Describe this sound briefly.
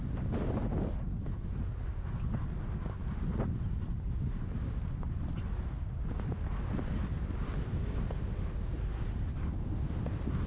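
Steady wind buffeting the microphone of a rider's camera as the horse moves at speed across open ground, a dense low rushing noise.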